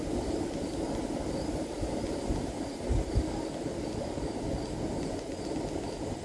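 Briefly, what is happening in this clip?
Steady outdoor background rumble with faint insect chirping, a high chirp repeating evenly.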